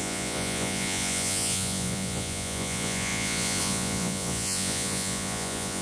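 Two coupled Class 159 diesel multiple units pulling away past the platform end, their underfloor diesel engines running with a steady low drone over wheel and rail noise.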